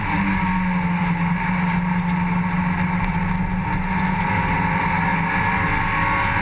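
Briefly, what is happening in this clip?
Mazda MX-5 cup racer's four-cylinder engine running hard on track, heard from inside the open cockpit.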